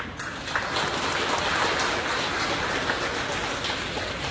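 Distant crowd applause, a spread of many hand claps that swells about half a second in and thins toward the end.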